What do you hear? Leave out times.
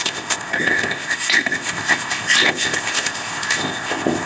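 Irregular metal clinks and knocks as a lawn tractor's steel variable speed pulley and its drive belts are worked into place in the frame bracket.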